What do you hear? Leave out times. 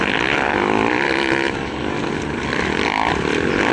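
Motocross dirt bike engines revving hard as riders race past, their pitch rising and falling with the throttle through gear changes.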